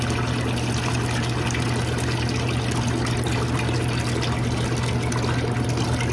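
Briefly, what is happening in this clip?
Used deep-fryer oil draining from the fryer's drain pipe and pouring steadily into a bucket of old, blackened oil, a continuous splashing stream. A steady low hum runs underneath.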